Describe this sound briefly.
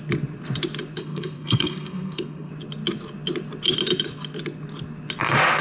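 Irregular light metallic clicks and ticks of a small open-end wrench and distributor parts being handled on a tabletop, over a low steady hum.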